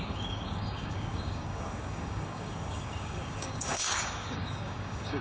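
Golf tee shot: the clubhead strikes the ball with a single sharp crack about four seconds in.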